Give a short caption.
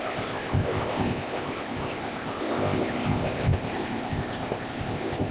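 Steady outdoor rushing noise with an uneven, gusty low rumble: wind buffeting the microphone over open-air street ambience.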